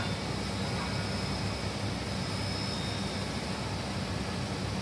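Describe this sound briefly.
Steady drone of crystal-cutting workshop machinery, the motors of the diamond cutting wheels running, with a faint high whine above it.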